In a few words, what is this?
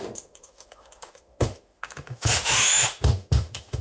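cordless drill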